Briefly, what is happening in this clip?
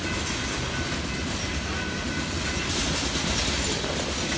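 Loaded coal hopper cars of a long freight train rolling steadily past, with a low rumble and the wheels clicking over the rail joints.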